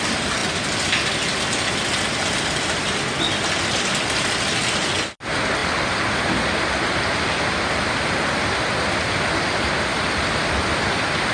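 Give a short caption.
Steady rain falling on leafy foliage.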